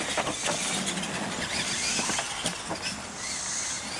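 Two radio-controlled monster trucks racing on a dirt track: motors and tyres running over the dirt, with a few sharp knocks early on and again near the end as the trucks come down off the ramps.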